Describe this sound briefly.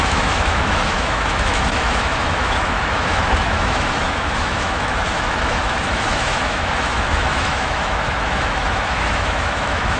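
Steady road and engine noise inside a car's cabin at highway speed, mostly a low rumble of tyres on the road.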